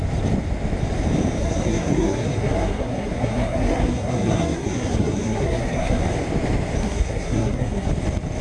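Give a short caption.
BMW R850R's air-cooled flat-twin boxer engine running steadily as the motorcycle rides along at road speed, mixed with a heavy rumble of wind on the bike-mounted microphone.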